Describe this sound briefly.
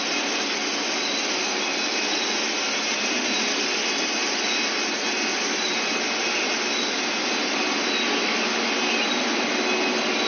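Cable extrusion line machinery running in a factory hall: a steady, even noise with several thin, steady whining tones over it and no knocks or breaks.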